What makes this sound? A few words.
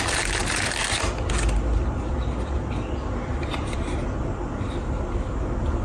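plastic bag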